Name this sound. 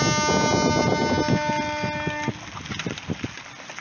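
air horn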